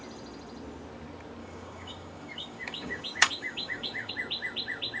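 A small bird calling a fast series of short falling chirps, about four a second, starting about halfway in. A single sharp click sounds once near the middle.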